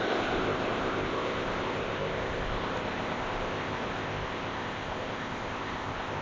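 Steady road traffic noise from a wide multi-lane city road: a continuous hiss of passing cars and trucks with no single vehicle standing out.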